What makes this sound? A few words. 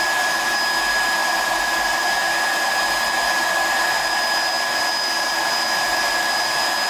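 cooling fan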